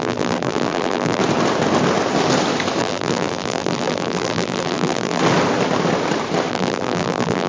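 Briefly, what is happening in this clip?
Grand finale of an aerial fireworks show heard from almost directly underneath.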